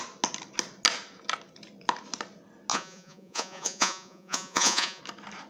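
A fingerboard's deck and wheels clacking and knocking against a wooden desk and a plastic jar used as a ledge during trick attempts: a run of irregular sharp clacks with short scrapes between them.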